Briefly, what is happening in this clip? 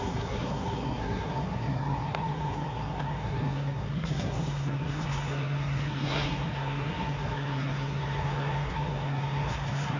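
Hand-pumped foam sprayer (AMMO NYC aerator) hissing out car-wash solution in a steady spray over a low steady hum.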